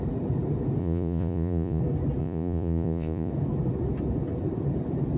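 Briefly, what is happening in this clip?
Steady roar of airliner cabin noise, engines and airflow heard from inside the passenger cabin.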